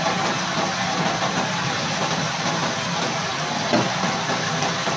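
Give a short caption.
Chicken feet sizzling steadily in a bubbling soy-sauce and brown-sugar adobo glaze in a pan.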